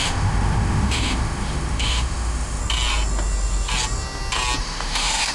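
Battery-powered N10 pet nail grinder running with a steady high whine while its grinding head is pressed to a dog's claws, giving about seven short bursts of grinding noise, roughly one a second.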